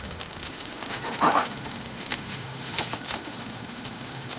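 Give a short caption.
Crinkling and rustling with many scattered sharp clicks and clinks, as of things being handled.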